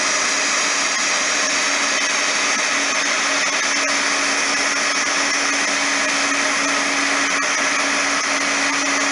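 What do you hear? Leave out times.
Cheap hot-air plastic welder running steadily, its blower pushing a constant rush of hot air as the nozzle heats the plastic hull of a sea kayak.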